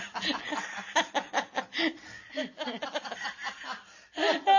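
Laughter: rapid, breathy chuckling, rising to a loud, high-pitched squeal of laughter about four and a half seconds in.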